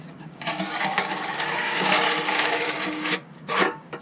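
Welded steel fire-feed tray being slid into a rocket stove's brick opening, scraping and rattling for a couple of seconds, then two short knocks near the end as it is pushed home.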